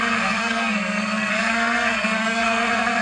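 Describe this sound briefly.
FPV drone's electric motors and propellers buzzing loudly, the pitch rising and falling continually with the throttle.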